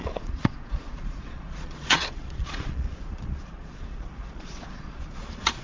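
A handful of short crunches and scrapes in snow, the loudest about two seconds in and another near the end, over a steady low rumble.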